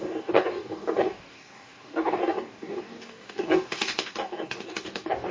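Pen writing on paper: a few short scratching strokes, then a run of quick ticking strokes in the second half.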